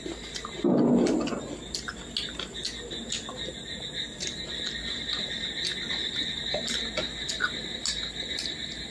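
Fingers squishing and mixing rice with gravy on a plate: a string of small wet clicks and taps, with one louder burst about a second in.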